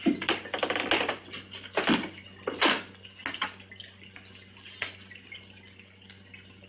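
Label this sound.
footsteps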